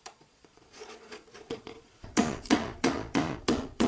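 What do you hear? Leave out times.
Screws being driven by hand with a screwdriver through metal shelf brackets and a cabinet hinge into OSB and wood: three bursts of quick, even clicking turns, with a few single knocks between them.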